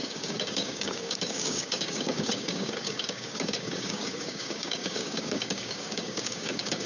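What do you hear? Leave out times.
Screw auger turning in a steel trough full of wood chips: a steady rattle of shifting chips, dotted with many small clicks and ticks.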